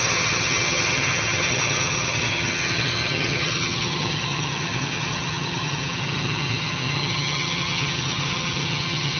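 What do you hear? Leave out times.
Tractor diesel engine running steadily, driving a tractor-mounted clay mixer as it churns and extrudes clay.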